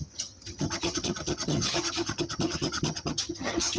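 A coin scratching the coating off a scratchcard's play area: a fast run of short, repeated scratching strokes that starts about a second in.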